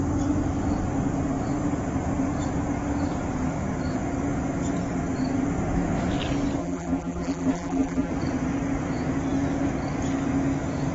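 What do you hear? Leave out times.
Crickets chirping in a steady, evenly repeating chorus over a low background hum.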